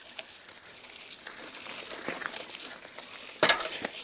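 A rental bicycle ridden over a rough dirt track, rattling quietly as it rolls, then a sudden loud clatter from the bike near the end. The jolt is a sign of the bike's poor condition: it keeps slipping.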